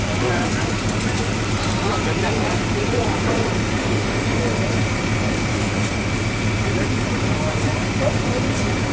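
Ambulance engine idling steadily with a constant low hum, under indistinct voices of people around the stretcher.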